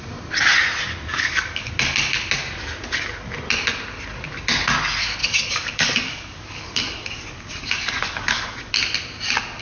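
Irregular light plastic clicks and taps as Barbie dolls and their clear plastic stands are handled and moved on a wooden tabletop.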